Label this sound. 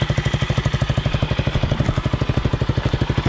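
ATV engine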